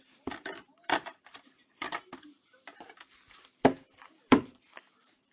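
Hard plastic card holders clacking against each other and the table as they are handled and stacked: a string of sharp, irregular clacks, the loudest two about three and a half and four seconds in.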